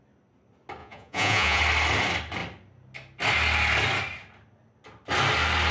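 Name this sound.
cordless drill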